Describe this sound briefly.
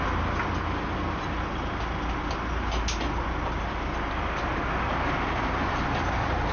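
Steady highway traffic noise from vehicles driving past.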